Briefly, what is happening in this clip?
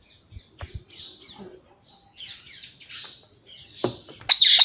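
Indian ringneck parakeet giving faint high chirps.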